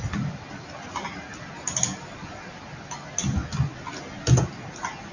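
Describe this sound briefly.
Computer keyboard keys and clicks tapping in short, irregular clusters with pauses between, as code is edited.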